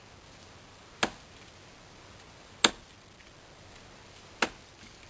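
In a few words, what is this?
wood chopping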